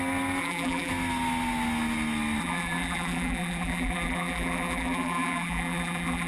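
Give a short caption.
Triumph Daytona 675 inline-three engine running hard at racing speed, heard from a bike-mounted camera with steady wind rush. The engine note climbs and falls several times as the rider shifts and brakes through the corners of the lap.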